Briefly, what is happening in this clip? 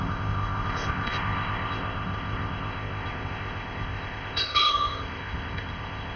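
Steady low road and engine rumble heard inside a car's cabin at highway speed.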